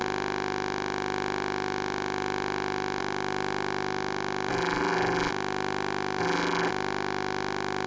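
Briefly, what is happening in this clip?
A loud, steady hum made of several fixed tones, unchanging throughout.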